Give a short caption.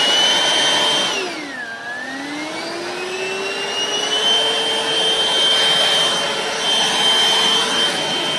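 Hoover BH52210PC Cruise cordless stick vacuum switched on.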